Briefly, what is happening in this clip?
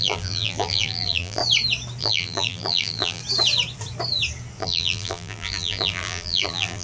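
A chick peeping rapidly with a hen clucking.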